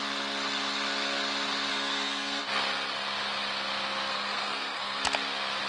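Rotary hammer drill running steadily with a 16 mm masonry bit, boring into a concrete ceiling. A sharp click is heard about five seconds in.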